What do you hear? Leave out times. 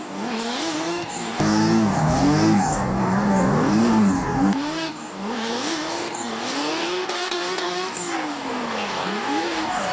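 Twin-turbocharged 3.8-litre V6 of an Infiniti G35 coupe drift car (Genesis Coupe engine swap) revving up and down again and again while drifting, with tyres squealing and skidding.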